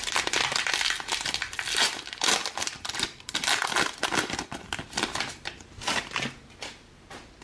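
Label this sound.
foil wrapper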